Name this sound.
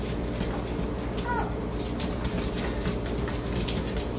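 dog claws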